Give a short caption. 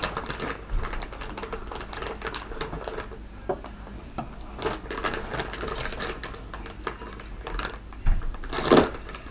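Clear plastic packaging rustling and crinkling as rifle parts are unwrapped by hand, with a steady scatter of small clicks and several sharper knocks of the parts being handled.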